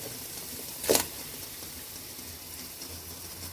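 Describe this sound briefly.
Water boiling in a stainless-steel pot, a steady bubbling hiss.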